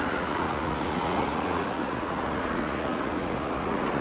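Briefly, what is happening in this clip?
Street traffic with car engines running, a steady rushing noise.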